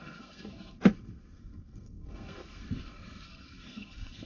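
Shimano Sahara 3000HG spinning reel being cranked while reeling in a hooked catch: a soft winding hiss with faint water sounds, and a sharp knock about a second in.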